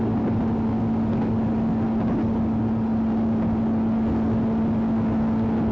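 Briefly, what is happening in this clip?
Running noise of a 103 series electric train heard from inside the car, moving at a steady speed between stations: even rumble of wheels on rail with a steady low hum and a fainter higher tone that hold the same pitch throughout.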